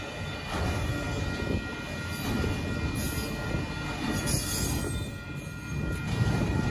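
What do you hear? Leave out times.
Double-stack intermodal freight cars rolling past at a grade crossing: a steady, loud rumble and rattle of wheels and cars. The crossing's warning bell rings steadily through it.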